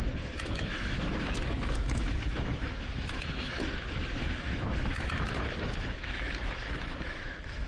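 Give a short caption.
Cross-country mountain bike ridden fast over rocky, gravelly singletrack, heard from a camera mounted on the bike. Tyres rumble and crunch over stones, with wind buffeting the microphone and frequent sharp rattles and clicks from the bike over bumps.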